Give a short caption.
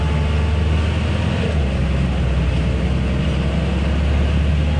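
Cabin noise aboard a moving MAN NG272 articulated city bus.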